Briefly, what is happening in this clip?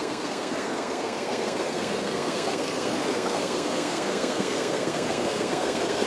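Shallow rocky stream running over boulders and rock ledges: a steady rush and splash of flowing water.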